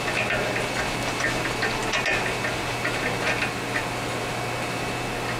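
Light, scattered metallic clicks and ticks as a Time-Sert installation driver tool in a hand tap handle is turned back out of a freshly installed thread repair insert in an aluminum engine block. The sharpest click comes about one and a half seconds in, and the clicks thin out in the second half.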